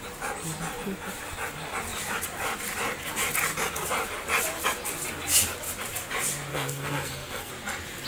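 Labrador dogs panting in quick, rhythmic breaths, with a sharp click about five seconds in.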